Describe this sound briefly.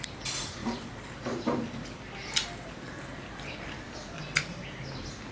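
Close-up eating sounds of a man eating rice and mutton curry by hand from a steel plate: chewing and mouth smacks, with fingers scraping the plate. A few sharp clicks stand out.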